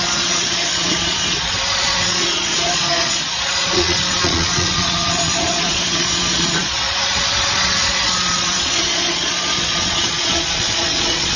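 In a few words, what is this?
angle grinder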